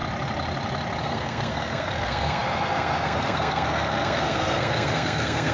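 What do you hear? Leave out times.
Heavy harvest machinery running steadily, a deep engine rumble.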